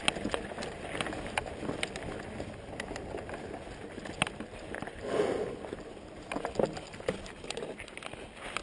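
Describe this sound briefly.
Specialized Stumpjumper mountain bike riding down a dirt singletrack: steady tyre and rolling noise from the trail, broken by frequent sharp knocks and rattles as the bike goes over bumps.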